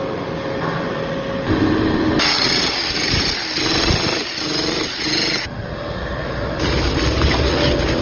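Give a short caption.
Rotary hammer chiselling into a concrete floor, a steady rattling hammering that gets louder in two stretches.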